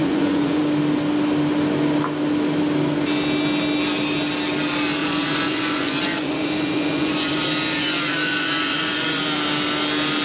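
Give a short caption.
A corded handheld power tool runs with a steady hum as it is worked against the wooden handle of a carved cup, rounding and smoothing the edges.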